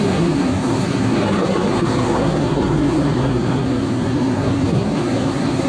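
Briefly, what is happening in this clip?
Fishing boat's engine running steadily under way, a constant drone, with an even rush of wind and water.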